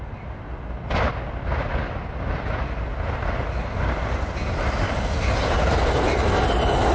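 Amtrak passenger train of double-deck cars approaching and passing close by, its rumble and wheel noise on the rails growing steadily louder and loudest over the last two seconds as the cars go by. Two brief sharp noises come about a half and one and a half seconds in.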